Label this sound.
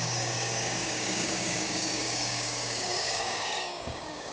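track saw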